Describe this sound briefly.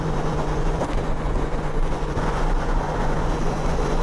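Motorcycle engine running at a steady highway cruise with one constant hum, under a heavy rush of wind on the microphone.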